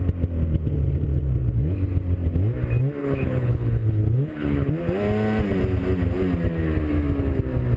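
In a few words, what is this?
snowmobile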